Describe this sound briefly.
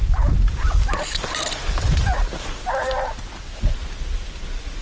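Hunting dogs barking at a wild boar they are chasing.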